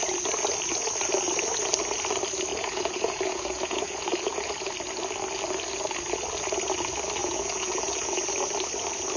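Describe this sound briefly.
Spring water gushing out of the ground, a steady murmur of flowing water, with an even high hiss above it.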